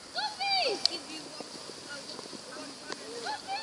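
Young children calling out at a distance during a football game: a rising-and-falling shout about half a second in and another starting near the end, with two sharp knocks, one about a second in and one near three seconds.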